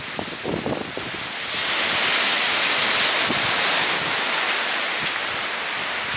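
Sea surf washing against the shore, a long rush of breaking waves that swells up about one and a half seconds in and holds, with wind buffeting the microphone.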